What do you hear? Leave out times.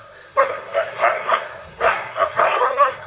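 Several dogs barking in quick succession, harrying a wild elephant.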